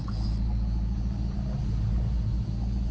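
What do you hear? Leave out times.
A boat's engine running steadily at trolling speed: a loud, even, low drone.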